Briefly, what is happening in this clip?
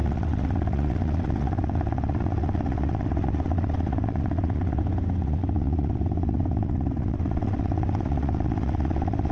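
Robinson R22 helicopter in flight: its piston engine and rotors make a loud, steady drone with a strong low hum. A higher tone in the drone fades in and out a few times.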